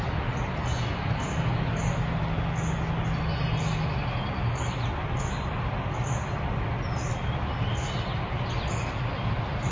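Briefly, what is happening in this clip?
Birds chirping faintly at dawn.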